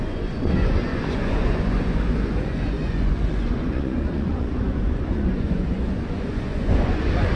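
Busy beach ambience: a steady low rumble with faint, distant voices of beachgoers.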